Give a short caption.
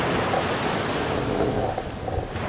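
Loud rushing water noise with a few short high chirps.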